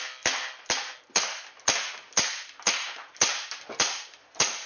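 KWA M1911 full-metal gas blowback airsoft pistol firing a steady string of about ten semi-automatic shots, roughly two a second, each a sharp crack as the gas fires and the metal slide blows back.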